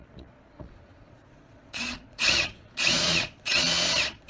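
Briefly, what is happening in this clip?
A few sharp handling knocks.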